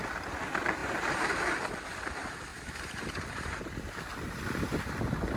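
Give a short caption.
Skis hissing and scraping over packed snow while wind rushes over the microphone during a downhill run.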